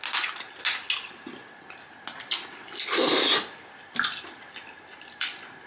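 Close-miked eating sounds: wet mouth clicks and smacks while chewing crab meat in butter sauce, with one longer, louder sucking sound about halfway through as the meat goes into the mouth.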